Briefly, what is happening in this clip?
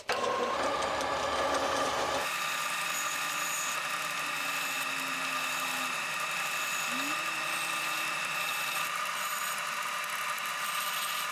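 Clicks of a wire wheel brush being fitted into a drill press chuck.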